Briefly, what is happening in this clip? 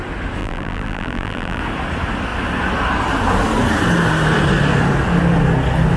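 Street traffic.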